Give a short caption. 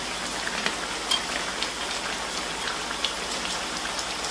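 Rice broth bubbling steadily in a wide pan on high heat, with a few light clicks of cooking utensils.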